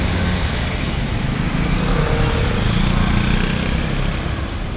礁溪鄉大義村, Yilan County - Beside the railway crossing
Beside the railway crossing, A train traveling through, Very hot weather, Traffic Sound
Jiaoxi Township, 礁溪農會